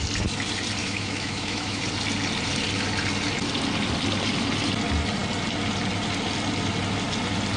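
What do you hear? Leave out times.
Chunks of spice-coated meat sizzling steadily in hot oil in a non-stick pan, with a constant hiss and fine crackling of the fat.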